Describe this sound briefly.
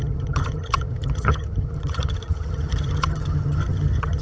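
Off-road vehicle engine running steadily as it drives along a rough dirt trail, with bumps and rattles picked up through the action camera's mount.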